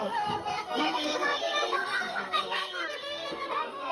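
Several children's voices talking and calling out excitedly at once, high-pitched and overlapping.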